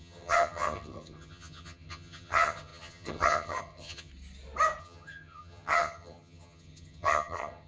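A dog barking: about ten short barks coming in small clusters.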